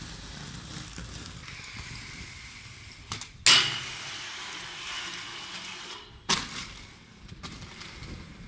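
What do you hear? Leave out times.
Inline skate wheels rolling over stone paving, broken by sharp clacks of skates landing and striking the ground several times.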